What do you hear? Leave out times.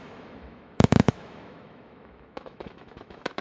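Aerial fireworks display.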